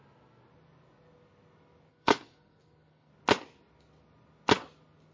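Planet Eclipse CS3 paintball marker fired in single shots: four sharp pops of compressed air about a second apart, starting about halfway in. Each shot peaks around 77 dB on a decibel meter.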